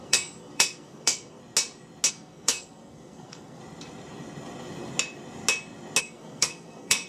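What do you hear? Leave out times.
Rounding hammer forging a red-hot bar of tough medium-high carbon steel on the anvil.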